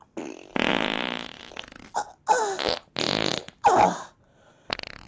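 A long, loud fart noise starting about a second in, then three shorter ones whose pitch rises and falls.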